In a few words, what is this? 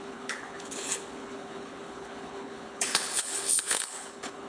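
MIG welder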